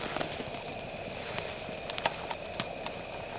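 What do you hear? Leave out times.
Wood fire crackling in a small fire pit: irregular sharp pops and snaps, with a few louder bursts of crackling, over a steady hiss.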